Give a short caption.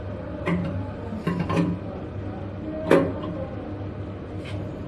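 Chrome wall mixer fittings being handled and fitted by hand: irregular metallic clicks and clinks, some in quick clusters of two or three, over a steady low hum.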